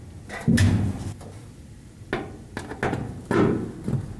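Scattered metal clicks and knocks from a 1/4-inch nut driver seating on and tightening the retaining screws of a dryer's sheet-metal heater housing, with louder knocks just under a second in and about three and a half seconds in.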